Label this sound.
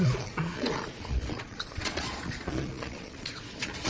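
tape roll handling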